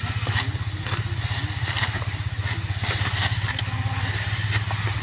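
Small engine running at a steady speed with a low, even hum, the kind that drives a power rice thresher.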